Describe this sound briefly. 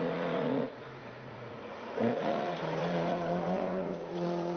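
Historic rally cars on a gravel stage passing one after another, among them a Volvo 142 and a Ford Escort, engines revving hard with gravel spraying from the tyres.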